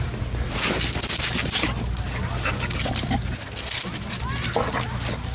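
Puppy sniffing hard with its nose pushed into a gap between rocks: a quick run of sniffs about half a second in, then scattered sniffs and a couple of short whines.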